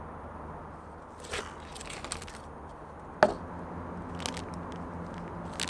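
Plastic sachets crinkling in short bursts as they are handled, with one sharp knock about halfway through as something is set down on the tabletop. A steady low hum runs underneath.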